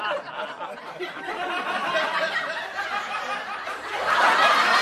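Studio audience laughter, a sitcom laugh track of many people chuckling together, swelling louder near the end.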